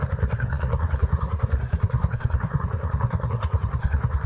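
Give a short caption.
Kubota tractor's diesel engine running steadily, with a fast, even beat of firing pulses and some mechanical clatter.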